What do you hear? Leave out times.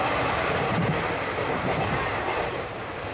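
Loud, steady running noise of an express train at speed, wheels on rail, heard at an open coach door while another passenger train passes close on the next track.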